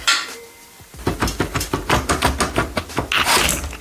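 Metal rattling and clicking as an engine cradle and its roller drive chain are shifted by hand: a few clicks, then from about a second in a rapid, uneven rattle over a low rumble.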